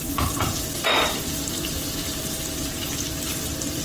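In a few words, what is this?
frying meat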